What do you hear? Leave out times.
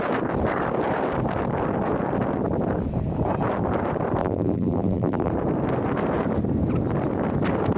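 Strong wind buffeting the microphone: a loud, steady rushing and rumbling with no let-up.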